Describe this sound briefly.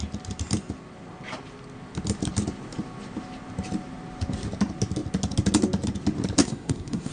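Computer keyboard keys clacking in a quick, uneven run as a name is typed.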